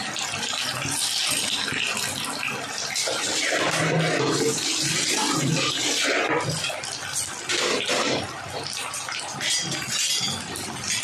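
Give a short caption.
Battered vegetable slices deep-frying in hot oil.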